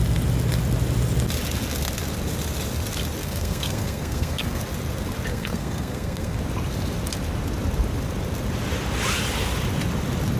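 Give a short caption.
Scattered small clicks and crackles over a faint background.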